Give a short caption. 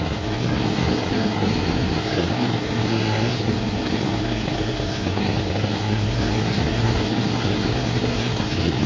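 Heavy rain on a car's windshield and roof, heard from inside the cabin as a loud, steady hiss. The car's engine runs with a low hum underneath.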